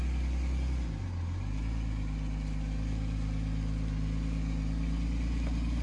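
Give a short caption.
Jeep Cherokee XJ's 4.0 straight-six, breathing through a Flowmaster 40 Series exhaust, working at crawling speed up a rocky slope. The revs rise and fall several times.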